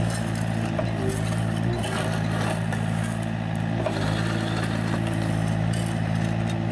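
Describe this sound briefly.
Excavator's diesel engine running steadily under load while its hydraulic cutter wheel grinds through asphalt, with a constant rough, crackly noise from the cut.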